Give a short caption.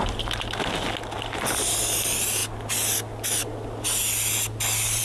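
Aerosol spray paint can hissing in a series of short bursts with brief breaks between them, as black paint goes onto a metal drain frame.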